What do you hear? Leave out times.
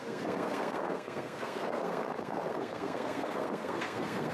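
Diesel engines of Hitachi Zaxis 200 hydraulic excavators and dump trucks running steadily under load while the excavators load the trucks, with a continuous clatter of soil and rock dropping into the steel truck beds.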